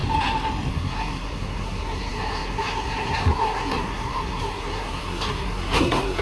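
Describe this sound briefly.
Side-loader rubbish truck running while its hydraulic arm lifts wheelie bins and tips recycling into the hopper.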